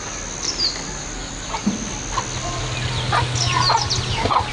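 Chickens clucking, short calls coming more often in the second half, over a low steady hum that starts about two seconds in.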